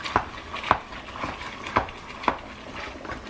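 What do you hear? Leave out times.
A utensil clinking and scraping against a pot as raw ground beef is chopped up in it.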